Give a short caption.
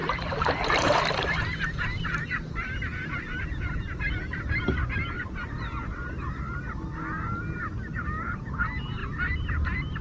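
A flock of birds calling, many short overlapping calls in a continuous chorus.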